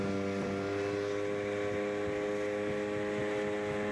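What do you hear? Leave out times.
A 15 hp outboard motor runs at a steady cruising speed, driving the boat along, with water rushing past the hull.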